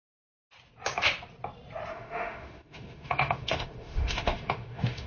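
Clicks and knocks of a steel mixer-grinder jar being handled as its plastic lid is fitted and pressed down, a string of sharp clicks starting about half a second in.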